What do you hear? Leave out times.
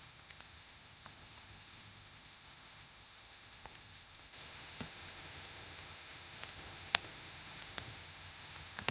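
Steady light rain falling on the pond and the grass.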